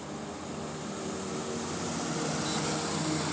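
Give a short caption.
Highway traffic passing close by: a steady rush of tyre noise with the low hum of car and truck engines.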